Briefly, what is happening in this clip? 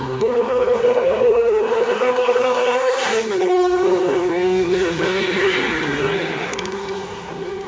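Racing motorcycle engines at high revs.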